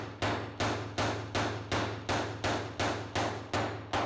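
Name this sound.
hammer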